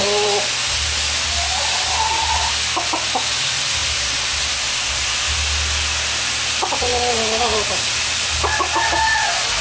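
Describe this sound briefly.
A rooster clucking and calling in short bursts again and again.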